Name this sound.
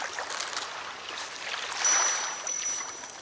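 waves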